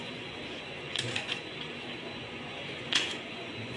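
Paper and a plastic sleeve crinkling as a manual and warranty card are handled and unfolded, with a few short sharp crackles: three close together a little over a second in and a louder one about three seconds in.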